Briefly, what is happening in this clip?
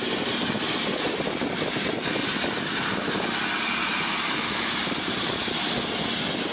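Osprey 2000 high-pressure water-jetting head and its truck running, a loud steady hiss of water jets blasting line paint off the pavement.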